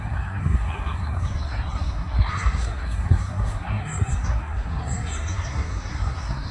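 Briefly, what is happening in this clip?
Songbirds chirping and singing in short, quick phrases that glide up and down in pitch, over a steady low rumble.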